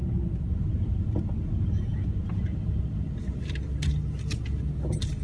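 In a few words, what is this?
car engine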